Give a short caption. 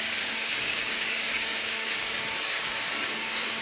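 Steady machine noise from a running electric motor: an even whirring hiss with a constant low hum.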